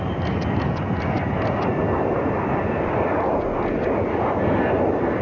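B-2 Spirit stealth bomber's four non-afterburning General Electric F118 turbofans running steadily as it lands and rolls out on the runway: an ordinary-sounding jet engine noise.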